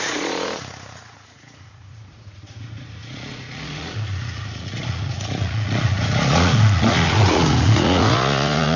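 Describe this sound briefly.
Enduro dirt bike engines revving up and down in quick bursts as bikes are ridden over the course.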